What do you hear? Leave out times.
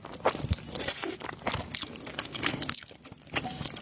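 Close-miked eating sounds: wet slurping, smacking and chewing of saucy black-sauce noodles, a quick run of short wet clicks with chopsticks moving through the noodles.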